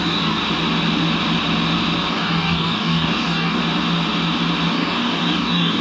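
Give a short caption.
Monarch 10EE lathe running steadily just after start-up, a constant electric-drive hum with an even mechanical whir.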